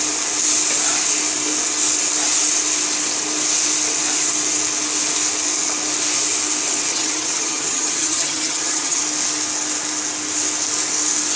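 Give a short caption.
Onion-tomato masala with ground spices sizzling in hot oil in a nonstick kadai as it is stirred with a spatula, with a few light scrapes. A steady low hum runs underneath.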